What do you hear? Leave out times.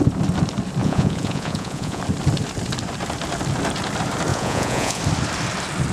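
Rain falling on a surface.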